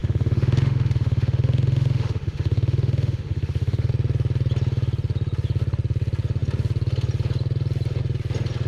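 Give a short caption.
Motorcycle engine running steadily under way.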